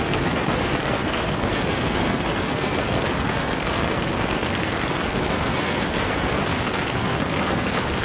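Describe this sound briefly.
Steady wind rushing over the microphone of a camera riding on a motor scooter at road speed, with the vehicle's rumble underneath.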